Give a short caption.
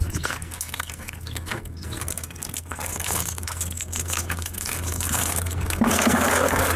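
Water pouring and dripping off a mesh keepnet as it is lifted out of the river.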